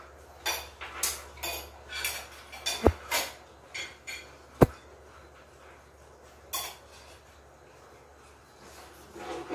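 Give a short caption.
Spoons and forks clinking and scraping on ceramic plates as several people eat, in scattered short clicks.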